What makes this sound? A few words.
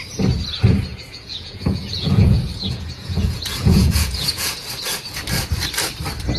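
hand saw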